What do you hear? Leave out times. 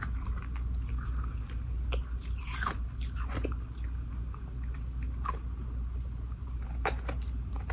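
A person biting and chewing powdery ice: dense, crisp crunches in quick, irregular succession.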